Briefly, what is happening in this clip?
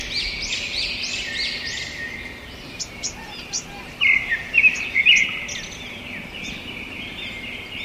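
Outdoor wildlife chirping.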